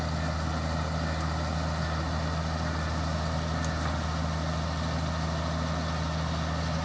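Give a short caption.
Small crawler bulldozer's diesel engine running steadily with a low, even drone while the machine pushes an uprooted tree.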